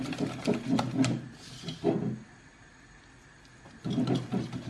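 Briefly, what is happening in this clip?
Wire whisk beating a batter in a ceramic bowl.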